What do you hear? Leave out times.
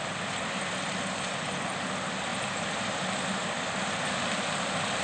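New Holland CR8090 combine harvesting corn, its engine and threshing machinery running steadily.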